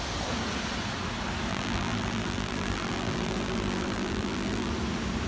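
Steady hiss of rain falling on wet pavement. About half a second in, a steady low mechanical hum like a running engine or motor joins it.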